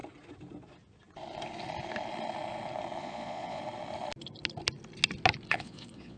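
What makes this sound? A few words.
draining water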